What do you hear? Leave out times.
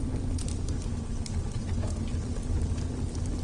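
Campfire crackling, with scattered sharp pops over a steady low rumble and a slowly wavering drone.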